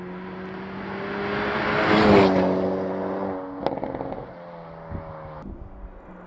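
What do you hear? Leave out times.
Hyundai Elantra N's 2.0-litre turbocharged four-cylinder driving past under load.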